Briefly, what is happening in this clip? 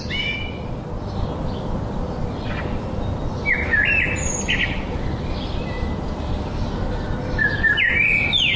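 Songbirds singing.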